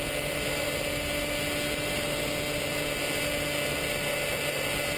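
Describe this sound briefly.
Electric motor and propeller of a foam RC plane running at steady throttle, heard from the onboard camera: a constant hum of several steady tones over a rush of air.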